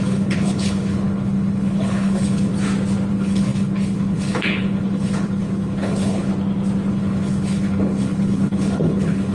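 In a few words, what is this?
pool balls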